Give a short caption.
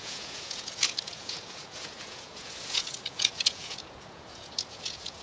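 Irregular light clicks and rustles of 8 mm beech dowel sections of takedown atlatl darts being handled and knocked together, with a fabric bag rustling.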